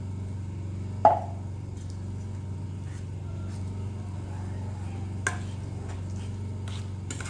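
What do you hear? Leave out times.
Metal spoon scraping and clinking against a tin can and a stainless-steel pot as thick tomato paste is scooped out and worked in the pot.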